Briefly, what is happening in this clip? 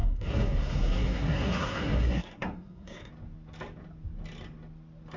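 Hand work on metal fittings.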